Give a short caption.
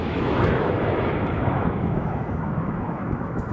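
Racing airplanes flying low past, one after another.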